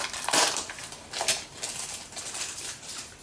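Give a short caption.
Cardboard-and-plastic Bakugan toy packaging being torn and crumpled open by hand.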